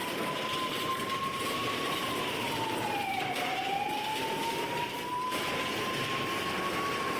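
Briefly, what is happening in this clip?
Ambulance siren sounding a slow wail.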